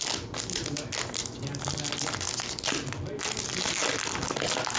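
Foil trading-card pack wrapper being torn open and crinkled by hand, a steady run of sharp crinkles and rustles.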